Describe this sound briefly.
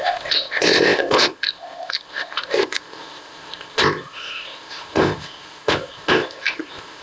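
Close-up chewing and crunching of a mouthful of fried rice, eaten by hand. It comes in irregular bursts with sharp wet mouth clicks and lip smacks between them.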